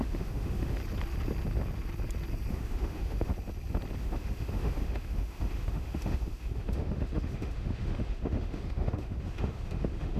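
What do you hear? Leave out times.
Wind buffeting the microphone of a GoPro action camera on a cross-country mountain bike being ridden on a dirt fire road. Under it run the rumble of the tyres on dirt and the steady clicking and rattling of the bike over the rough surface.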